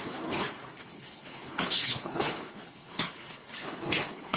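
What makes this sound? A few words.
metal clanking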